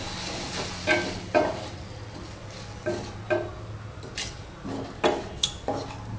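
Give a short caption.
Wooden spatula stirring cubes of paneer in an Amway Queen stainless steel sauté pan, scraping and knocking irregularly against the pan.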